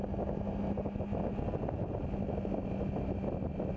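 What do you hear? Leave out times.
Honda CBR sportbike's inline-four engine cruising at a steady highway speed, heard from the rider's seat with wind rushing over the microphone.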